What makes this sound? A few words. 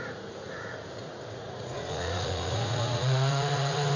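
engine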